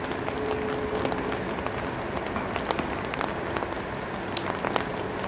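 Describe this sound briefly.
Steady rain falling on garden foliage, with many separate drops hitting the leaves as sharp ticks over an even hiss.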